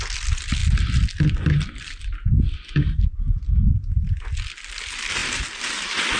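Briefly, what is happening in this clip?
Handling noise of a leather machete sheath and the machete being moved about and laid down on a plastic folding table: irregular knocks, taps and rustles.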